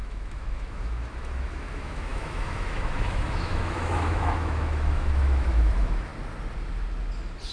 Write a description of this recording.
Brussels, Rue Bosquet, birds in a cage